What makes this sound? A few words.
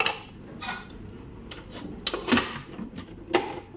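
food processor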